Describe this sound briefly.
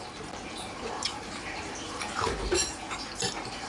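Stainless spoon and fork clinking and scraping against a bowl of meatball soup as meatballs are cut and scooped, in irregular clinks.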